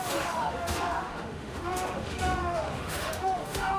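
Action-film soundtrack: voices in speech-like bursts over several sharp bangs and impacts.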